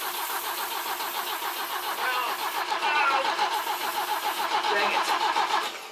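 BMW E21 320i's four-cylinder engine being cranked on the starter motor, turning over in a fast even rhythm without catching, until the cranking stops about six seconds in. The plug leads have just been switched round on the distributor to cure backfiring through the intake; the car now fires out of the exhaust but won't start.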